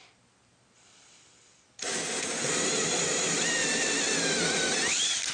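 Cordless drill spinning a 3-inch hole saw through an acoustic ceiling tile: it starts suddenly about one and a half seconds in and runs for about three and a half seconds, a motor whine over the rough noise of the saw cutting, the whine rising in pitch just before it stops. A sharp click follows right after.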